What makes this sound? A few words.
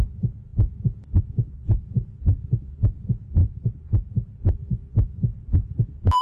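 thumping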